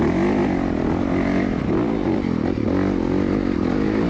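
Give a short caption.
Yamaha YZ450FX's single-cylinder four-stroke engine running under way, its pitch rising and falling as the throttle opens and closes, with scattered clatter and knocks from the bike over rough ground.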